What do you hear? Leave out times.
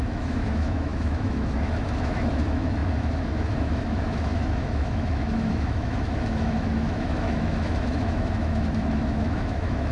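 Steady low rumble of a MAN LE280B 4x4 truck driving at motorway speed: wind buffeting the roof-mounted microphone over tyre and engine noise.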